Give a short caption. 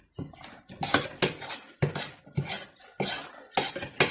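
Spaghetti being eaten close to the microphone: noodles slurped and chewed, with a fork and spoon clicking and scraping many times against a ceramic plate.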